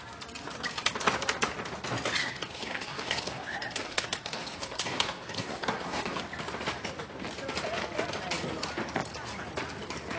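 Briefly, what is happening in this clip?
Birds chirping in outdoor ambience, with many short, sharp, irregular clicks.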